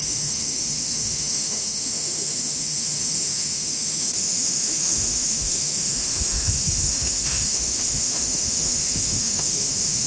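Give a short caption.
Cicada chorus: a steady high-pitched shrill hiss whose top layer swells and drops back several times.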